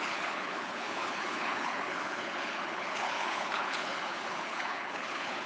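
Ice rink ambience during a hockey game: a steady wash of noise from the ice and the stands, with a few faint clicks.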